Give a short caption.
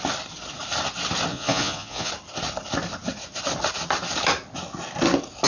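Paper towel rubbing over a small painted metal model plow, with light clicks and knocks of the parts in the hands.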